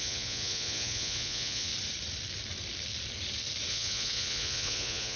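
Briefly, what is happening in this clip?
Bacon-wrapped meatloaf sizzling steadily in oil and bacon fat on a hot flat-top griddle.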